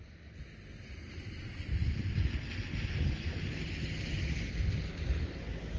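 Wind buffeting the microphone, a fluctuating rumble with a rushing hiss, growing stronger about one and a half seconds in.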